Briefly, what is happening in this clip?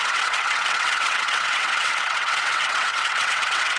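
Quad ATV engine running steadily as the quad drives along a dirt trail, picked up by a camera mounted on the machine; the pitch and level hold constant with no revving.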